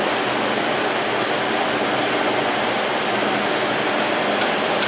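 Steady, even hiss of shop background noise, with two faint light clicks near the end.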